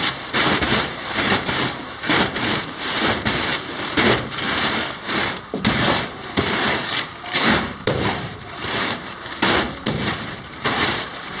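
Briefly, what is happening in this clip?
Large plastic bag full of shredded styrofoam crinkling and rustling as it is handled and shaken, with many irregular sharp crackles.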